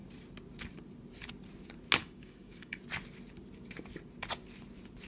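A tarot deck being shuffled by hand: soft, irregular slaps and flicks of cards. The sharpest slap comes about one and a half seconds in.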